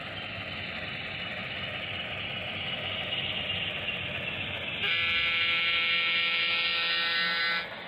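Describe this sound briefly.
Model Pennsylvania Railroad Centipede diesel locomotive with a DCC sound decoder running, its diesel engine sound playing from the small onboard speaker, mixed with wheel and motor noise on the track.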